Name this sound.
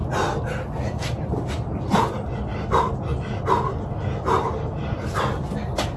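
breathing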